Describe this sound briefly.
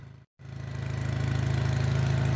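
Honda HT3813 lawn tractor's engine running steadily as the tractor drives, a low even hum.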